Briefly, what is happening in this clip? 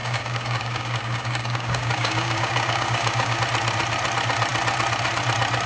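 A freshly serviced Pfaff 209 sewing machine sewing a wide zigzag at a short stitch length through two layers of thin fabric.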